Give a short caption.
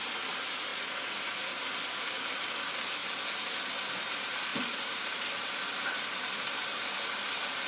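Food sizzling in a hot electric cooking pot as raw chicken pieces go in on top of sautéed vegetables.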